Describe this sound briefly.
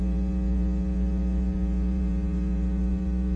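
Steady electrical mains hum on the courtroom audio feed, with no speech, while the lawyers confer at the bench. A few very faint ticks sit under it.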